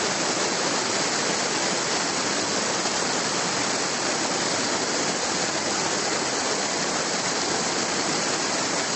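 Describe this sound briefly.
Steady rushing noise like running water, even and unbroken, with no single events in it.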